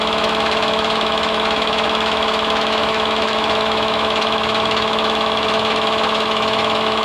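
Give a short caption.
Film projector running: a steady hum of several fixed tones over a fast, even mechanical clatter.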